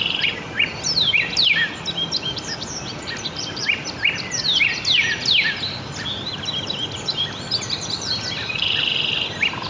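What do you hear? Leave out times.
Several wild songbirds chirping and calling over a steady outdoor background hiss.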